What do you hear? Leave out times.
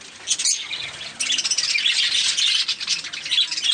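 A flock of budgerigars chattering and warbling nonstop, a dense mix of high chirps, squawks and quick clicks.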